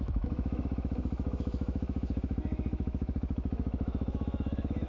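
Husqvarna 701 Supermoto's single-cylinder four-stroke engine running steadily under way at an even pace, heard from on board the bike.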